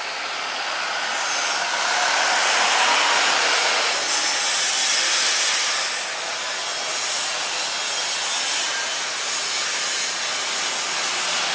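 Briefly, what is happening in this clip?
Airbus A320-200 jet engines making a broad rushing roar as the airliner rolls out on the runway just after touchdown, spoilers raised.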